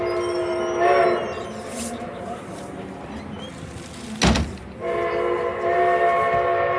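Steam locomotive whistle blowing: a blast of about a second and a half, then a sharp knock about four seconds in, then a second long blast that holds on.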